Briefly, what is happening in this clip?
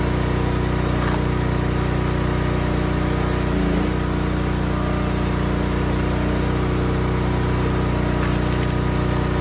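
Small gas engine of a hydraulic log splitter running steadily.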